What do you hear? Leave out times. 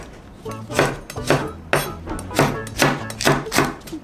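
Chef's knife slicing green and red chili peppers on a wooden cutting board.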